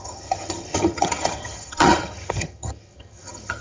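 Whisk stirring waffle batter in a ceramic bowl: soft, irregular clicks and scrapes, with one sharp knock about two seconds in and a smaller one shortly after.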